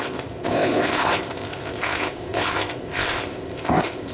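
Wooden spatula stirring pasta and chicken through thick white sauce in a coated pan: soft wet squelching and scraping, with one sharp knock of the spatula near the end.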